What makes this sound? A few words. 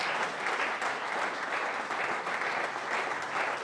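applause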